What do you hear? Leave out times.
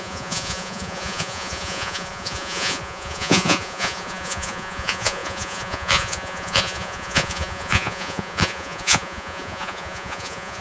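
Wood fire crackling in a brick oven.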